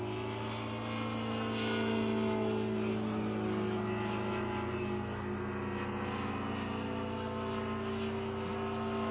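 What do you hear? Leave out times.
Two O.S. FR7-420 seven-cylinder four-stroke glow radial engines running in model aircraft flying overhead, their notes drifting up and down in pitch as the planes move about.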